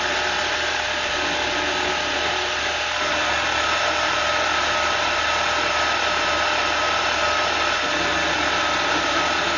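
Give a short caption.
Metal lathe running while a carbide insert turns down a small metal pin: a steady, high-pitched machine whine mixed with the hiss of the cut.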